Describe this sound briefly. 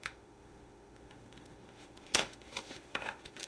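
Foil wrapper of a trading-card pack being handled and torn open.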